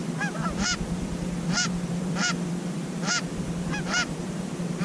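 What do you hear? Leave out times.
Geese honking.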